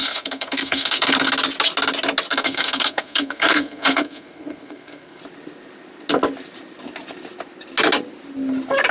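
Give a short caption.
Scraping and rustling of wood glue being spread across plywood boards with a card. Between the spreading come clicks and knocks of the boards and the glue bottle being handled and set down, in several bursts separated by silent gaps.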